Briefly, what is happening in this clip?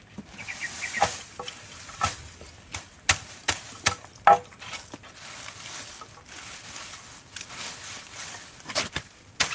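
Machete chopping the root ends off harvested lemongrass clumps against a wooden plank: scattered sharp chops.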